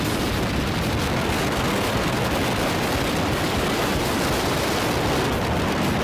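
Side-by-side UTV driving fast on a dirt track: a loud, steady rush of wind on the vehicle-mounted microphone, with the vehicle's engine and tyres underneath.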